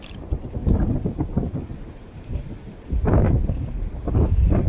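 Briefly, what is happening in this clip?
Strong gusty wind buffeting the camera microphone, with rumbling gusts that swell and ease several times over heavy surf breaking on the rocks below.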